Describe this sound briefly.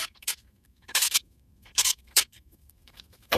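Irregular sharp clicks and short metallic clanks of hand tools and engine parts being handled while the ignition coil brackets are unbolted from an LS V8, with quiet gaps between and a few louder knocks.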